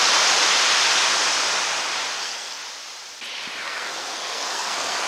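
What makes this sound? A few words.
ocean surf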